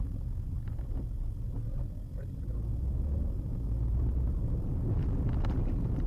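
Low, steady rumble of tyre and road noise heard inside a Maruti Suzuki WagonR's cabin on a rough, patchy road. From about five seconds in come scattered sharp knocks and rattles as the car goes over bumps.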